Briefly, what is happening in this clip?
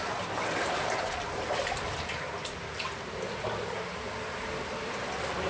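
Spring water running and trickling through a narrow rock cleft, with a few short, sharp splashes along the way.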